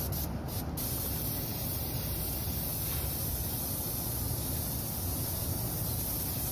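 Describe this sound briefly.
Paint spray gun spraying paint with a steady hiss, broken by a few short pauses, over a steady low rumble.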